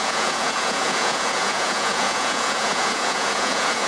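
Spirit box scanning radio stations, giving out a steady hiss of static.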